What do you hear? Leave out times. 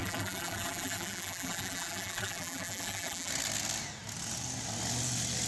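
Pulling tractor engine idling with a loud, steady low drone.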